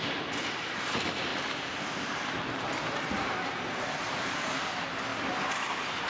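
Ice hockey game noise in a rink: a steady hiss of skates scraping and carving the ice, with a few light knocks of sticks and puck.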